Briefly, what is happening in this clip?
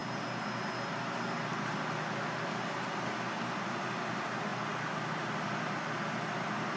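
Steady background hum of commercial kitchen machinery.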